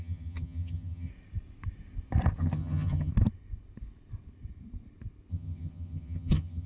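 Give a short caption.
Rapid low, muffled thumps from a GoPro being carried in its housing.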